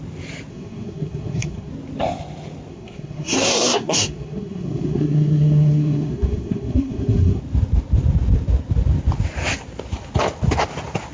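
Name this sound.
sneeze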